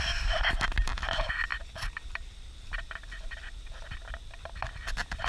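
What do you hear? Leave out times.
Footsteps crunching on dry leaves and twigs along a woodland trail, with brush and clothing rustling.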